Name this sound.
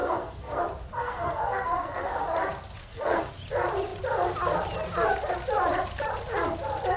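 sheep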